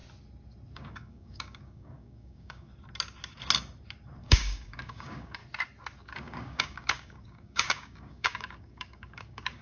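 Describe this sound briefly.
Small irregular clicks and taps of plastic and die-cast toy vehicles being handled: doors and hatches opened and snapped shut, and parts of a transforming toy clicked into place.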